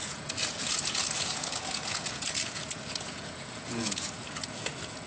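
Burrito paper wrapper crinkling in the hands and chewing close to the microphone, a string of short sharp crackles. About four seconds in comes a brief hum from the eater.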